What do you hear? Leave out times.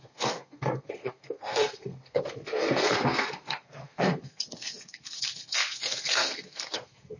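Hockey card box and foil card packs being handled and opened: a run of short crinkles, taps and rustles.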